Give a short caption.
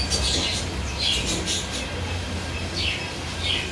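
Small birds chirping: many short, high chirps in irregular clusters, over a low steady rumble.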